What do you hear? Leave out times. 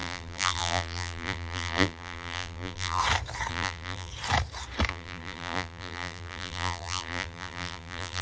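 Close-miked chewing of a mouthful of powdery freezer frost: a dense, unbroken run of crackly crunches, with a few louder bites.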